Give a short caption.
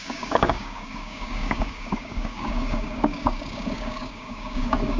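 Sea surf washing over a rocky shore.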